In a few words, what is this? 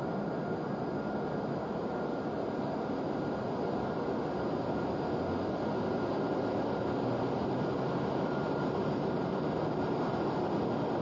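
train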